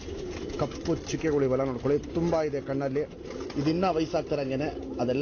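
Domestic pigeons cooing, a continuous run of low, wavering coos.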